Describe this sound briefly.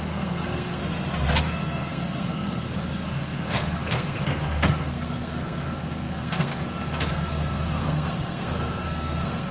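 Hitachi EX90 wheel excavator's diesel engine running while the machine works its boom and bucket, with a steady high whine and a few sharp knocks.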